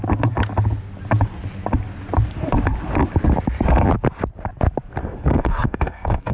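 Camera handling noise: a rapid, irregular run of knocks, taps and rubbing on the action camera as it is moved and set down.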